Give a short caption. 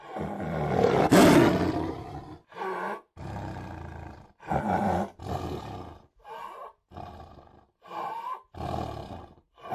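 Big cats roaring and growling.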